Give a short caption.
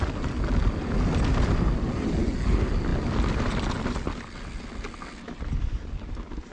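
Wind buffeting a GoPro action camera's microphone as a mountain bike rides fast along a dirt singletrack, with tyre noise and small rattles on the loose surface.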